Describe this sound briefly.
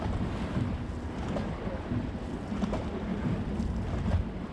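Wind rumbling steadily on the microphone over the wash of water on the boat.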